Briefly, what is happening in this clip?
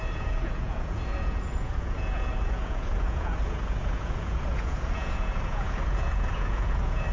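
Town street ambience: a steady rumble of car traffic.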